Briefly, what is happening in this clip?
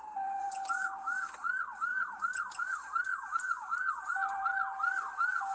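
Police car siren.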